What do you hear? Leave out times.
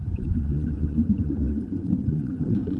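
Scuba diver breathing through a regulator underwater, heard through a sealed camera housing.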